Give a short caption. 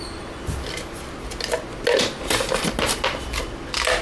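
A plastic pre-workout supplement tub being handled and opened by hand: irregular clicks, knocks and crinkling as the screw lid comes off.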